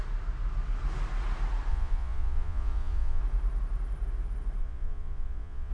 giessen, highway e44, traffic jam
in a traffic jam, while traffic is passing by regular on the parallel street
soundmap nrw - social ambiences and topographic field recordings